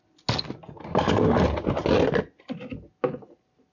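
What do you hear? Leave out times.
Cardboard toy box being pulled open by hand.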